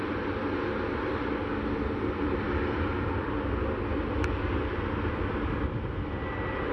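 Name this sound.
jet airliner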